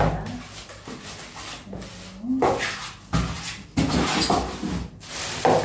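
Unpacking noise: styrofoam packing blocks pulled off and rubbing, the plastic bag around the vacuum cleaner rustling, and a few knocks against the table, in several separate spells.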